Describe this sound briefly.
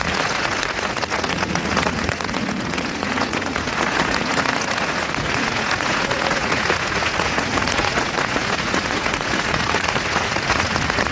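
Steady rain falling and pattering: an even hiss speckled with the fine crackle of drops.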